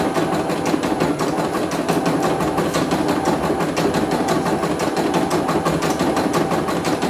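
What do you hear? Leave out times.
CNY computerized embroidery machine stitching a test design: rapid, even needle strokes over a motor whine.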